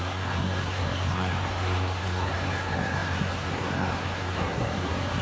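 Diesel engines of a John Deere 5050D and an Arjun 605 tractor running hard under load as the two pull against each other in a tug-of-war, a steady low drone.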